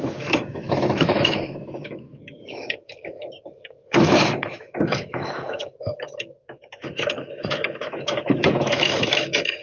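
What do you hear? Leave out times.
A 3.5 mm flathead screwdriver working the screw terminals of a plastic plug-in power connector as a wire is fitted: scattered clicks, ticks and scraping of the blade in the screw heads.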